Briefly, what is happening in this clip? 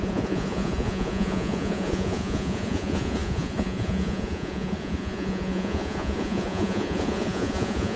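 Empty ethanol tank cars of a freight train rolling steadily past.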